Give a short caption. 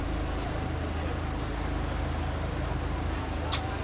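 Busy stall ambience: a steady low machine hum with background voices, and a couple of sharp clicks of cups and utensils being handled.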